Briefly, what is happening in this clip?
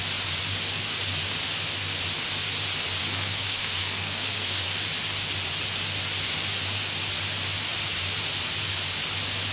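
Steady hiss of an old audio recording with no speech, with a low steady hum underneath.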